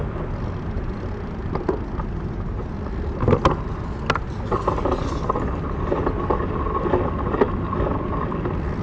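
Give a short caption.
A Citi Bike rolling over city pavement: a steady rumble and rattle from the bike and road, with a few sharp knocks from bumps.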